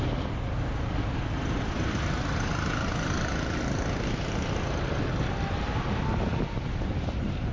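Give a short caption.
Motorcycle engine running steadily while riding, with wind buffeting the microphone as a constant low rumble.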